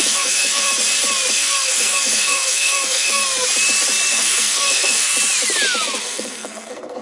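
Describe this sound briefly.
Corded angle grinder running at speed with a shaping disc cutting grooves into the edge of a cherry board, its whine dipping in pitch over and over as the disc bites into the wood.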